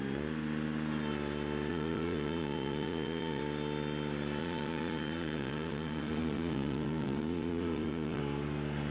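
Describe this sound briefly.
Ventrac 4500 articulating tractor's engine running steadily under load as it pushes through deep snow and cattails.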